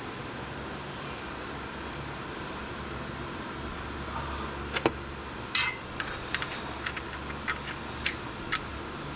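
Steady hum of a shop fan. About five seconds in comes a sharp metallic click, then a clink with a short ring and a string of lighter clicks as a metal seal-puller tool knocks against the transmission.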